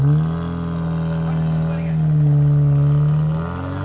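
Opel Frontera's engine revving under load as the SUV claws through deep mud ruts. The note rises quickly at the start, holds high and steady and is loudest in the middle, then drops briefly near the end before climbing again.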